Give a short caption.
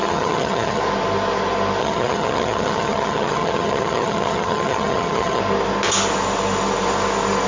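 Steady mechanical hum made of several steady tones, typical of a rolled-ice-cream machine's refrigeration unit running under its steel cold plate.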